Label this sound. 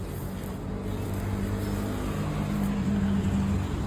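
vehicle engine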